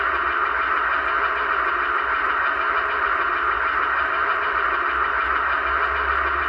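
Onboard sound system of an HO-scale MTH Union Pacific 4500 hp gas turbine locomotive model, playing the turbine's steady whooshing whine through the model's small speaker, with a low hum underneath.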